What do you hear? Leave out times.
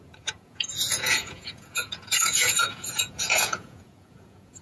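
Light metallic clinks and rattles as a homemade variable capacitor is handled, its aluminium plates, washers and nuts knocking together, in two spells with a short pause between.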